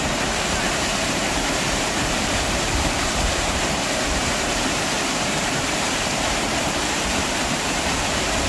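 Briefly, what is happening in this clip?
Waterfall plunging over rock into a deep pool.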